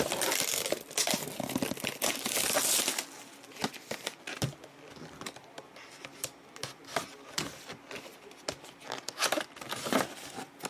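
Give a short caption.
Handling of a cardboard trading-card box and the plastic sleeve of an 8x10 photo inside it: irregular crinkling and rustling, with sharp clicks and taps.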